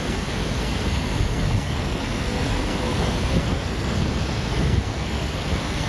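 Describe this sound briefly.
Steady rush of splashing water from a plaza fountain and a cascading water wall, an even hiss without breaks.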